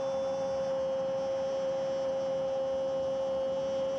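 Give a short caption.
Football commentator's drawn-out goal cry: one long shouted 'gol' held on a single steady note.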